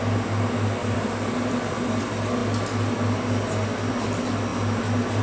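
A steady low machine hum, pulsing evenly a few times a second, with an even hiss over it, like a fan or air-conditioning unit running.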